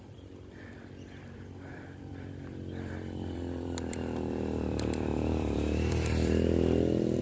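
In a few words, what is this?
motorcycle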